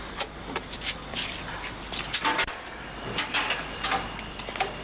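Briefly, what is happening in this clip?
Car at a gas station, its engine running steadily.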